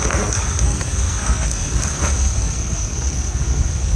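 Crickets trilling: one continuous, steady high-pitched insect trill, with scattered soft crunches of footsteps on a sandy, leaf-littered trail and a constant low rumble underneath.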